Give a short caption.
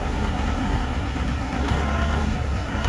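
Bedford TK lorry's engine running at low revs as the truck reverses slowly.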